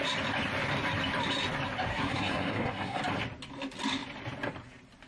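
Window blind being drawn by hand: a steady rattling, rustling run of the blind's mechanism and fabric, ending in a sharp click about three and a half seconds in, after which it goes quiet.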